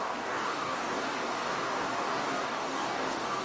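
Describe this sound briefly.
Car engine and tyre/road noise heard inside the cabin while driving on a circuit.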